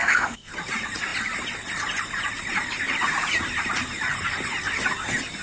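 A large flock of 33-day-old broiler chickens clucking and chirping, many birds calling over one another in a dense, steady chatter. The sound drops out abruptly for a moment under half a second in.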